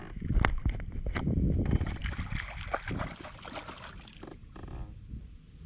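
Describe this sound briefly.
A hooked bass splashing and thrashing at the surface beside a kayak as a landing net is swept through the water at it, with sharp splashes and knocks.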